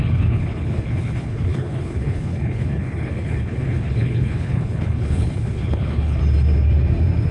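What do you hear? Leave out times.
Steady low rumble of an intercity bus in motion, heard from inside the cabin.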